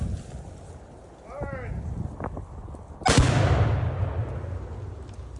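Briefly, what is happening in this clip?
A Tannerite charge packed into a beaver dam detonating.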